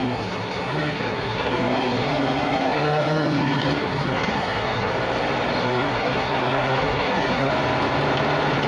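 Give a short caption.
Car engine and road noise heard from inside the car.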